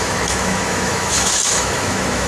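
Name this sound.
plastic bag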